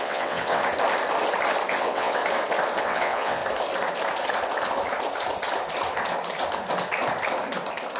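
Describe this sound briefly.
An audience applauding after a piano piece.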